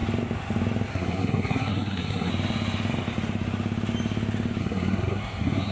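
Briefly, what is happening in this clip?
Heavy truck engine running close by.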